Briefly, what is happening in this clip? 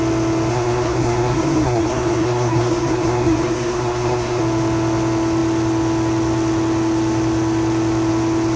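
Single-engine light aircraft's engine and propeller running steadily in cruise flight, heard from inside the cockpit as a loud, even drone with a fixed pitch.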